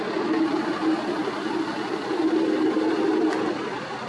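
Air-ambulance helicopter in flight, its turbine and rotor making a steady drone with a wavering hum. A short click about three and a half seconds in.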